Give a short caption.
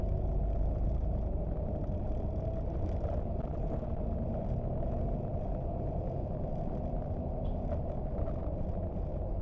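Volvo 8900LE city bus under way: steady engine and road rumble with a constant mid-pitched whine, and a couple of light knocks.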